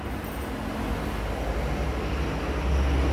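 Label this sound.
vehicle engine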